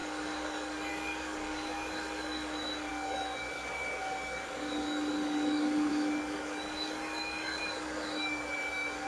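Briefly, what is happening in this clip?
Cordless drill running steadily, spinning an engine valve against a red abrasive cleaning pad held on the valve head to scrub off carbon before lapping. A steady motor whine that shifts slightly in pitch and strength now and then.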